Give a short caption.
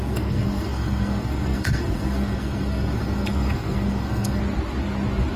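Steel nail nippers snapping through a thickened toenail: a few sharp clicks.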